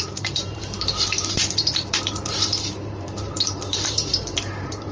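Ghee heating in an iron kadai, crackling with many small irregular pops, and a sharp knock about one and a half seconds in.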